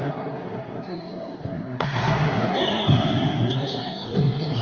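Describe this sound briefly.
Indoor volleyball court noise echoing in a large hall: a volleyball being hit and bounced and players calling out.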